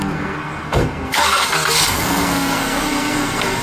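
Jeep Wrangler engine idling steadily. About a second in there is a single sharp bang, the driver's door being shut, followed by a brief clatter.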